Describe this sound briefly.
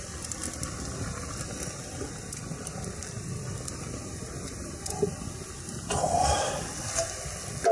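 Small wood campfire crackling with scattered sharp pops.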